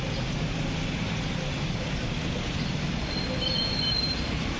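Steady low rumble of road traffic, with motorcycles crossing the railway tracks. A brief high, thin tone sounds about three and a half seconds in.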